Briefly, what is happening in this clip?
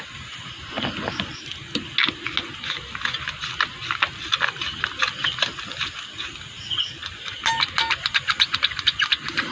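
Clicks, taps and knocks of a metal diving flashlight being put together with a battery.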